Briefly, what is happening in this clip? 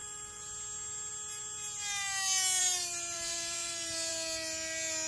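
High-speed power tool spinning up to a high, steady whine.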